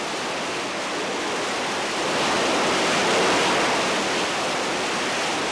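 Harrier jump jet engine noise: a steady rushing roar that swells about halfway through and then eases back.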